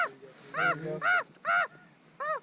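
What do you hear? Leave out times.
Snow goose calls.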